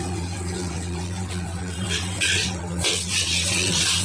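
Noodles sizzling in a hot steel wok over a gas range, over a steady low hum. From about two seconds in, the spatula scrapes and clanks against the wok in bursts as the noodles are tossed, each with a rush of louder sizzle.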